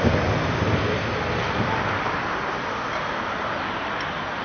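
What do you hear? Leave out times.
Jet airliner engines.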